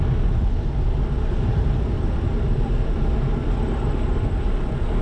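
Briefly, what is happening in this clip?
Steady rushing noise of a moving bicycle: wind buffeting the camera's microphone, with tyres rolling on asphalt.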